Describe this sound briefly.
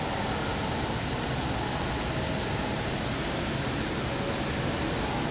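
Steady rushing running noise of a Link light rail train at speed, heard from inside the car, with a faint whine coming and going.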